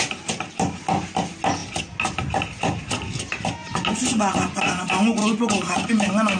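Wooden pestle pounding in a wooden mortar: repeated knocks, a few a second, with a voice talking in the background.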